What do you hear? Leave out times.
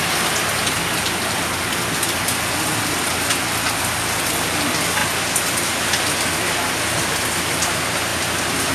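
Heavy rain falling steadily on wet concrete, with scattered sharp drip ticks.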